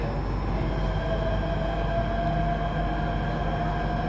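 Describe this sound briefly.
Inside an MRT Jakarta subway car running between stations.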